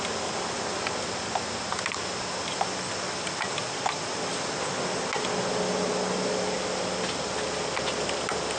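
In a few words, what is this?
deer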